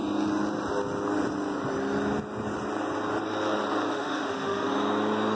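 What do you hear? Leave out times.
Ryobi 13-inch corded electric lawn mower running and cutting long grass: a steady motor whine whose pitch sags and recovers several times as the blade takes on grass, over the rushing noise of the cutting.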